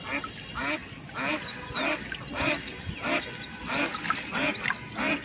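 Short animal calls, repeated steadily about twice a second throughout.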